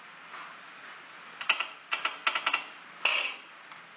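SWAG Off Road bender creaking and clicking under load, in a few sharp clusters from just under two seconds in to past three seconds. The operator puts the groaning down to the follower die running without lube.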